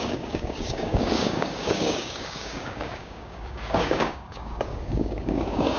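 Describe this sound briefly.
Rustling, crinkling and scraping of a deflated inflatable dinghy's rubberized fabric and its nylon carry bag as the boat is pulled out and dragged open across a concrete floor.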